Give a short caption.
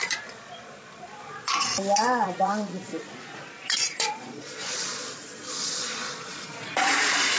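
A metal spoon beats and stirs raw eggs in a steel tiffin box, with quick clinks and scrapes against the steel.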